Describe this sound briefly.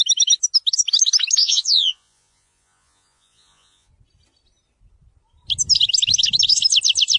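European goldfinch singing in the style known as widani.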